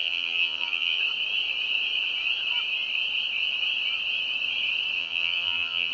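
A dense chorus of spring peepers, many frogs peeping at once in a continuous high-pitched wall of sound, with faint lower calls scattered through it.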